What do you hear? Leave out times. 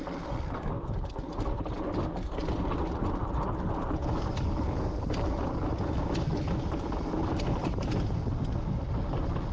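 Wind rushing over the microphone, mixed with the fat tyres of a Foes Mutz fat bike rolling over slickrock sandstone.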